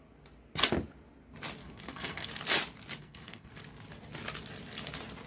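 Plastic packaging crinkling as hands handle and open the pack holding a new green fuel hose, a dense crackle starting about a second in. A single sharp knock comes about half a second in.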